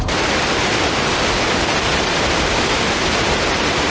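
Steady rush of water from a mountain stream in a rocky gorge, an even hiss-like noise that starts abruptly a moment in and holds without change.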